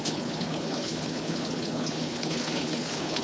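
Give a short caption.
Scallion bread-stick dough strips deep-frying in a large wok of hot oil.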